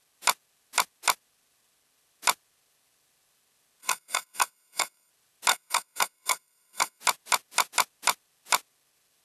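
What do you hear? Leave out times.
Computer mouse clicking, sharp single clicks and quick runs of two to five, irregularly spaced, on an otherwise silent track.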